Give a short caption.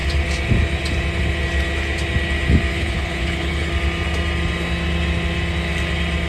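Tow truck's engine running steadily, with scattered metallic clinks and rattles of tow chains being hooked and handled.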